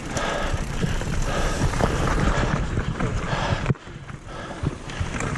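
Rattling and crunching of a mountain bike moving over a rough dirt forest trail, heard through a camera mounted on the handlebars. The noise drops off sharply about four seconds in, then builds again.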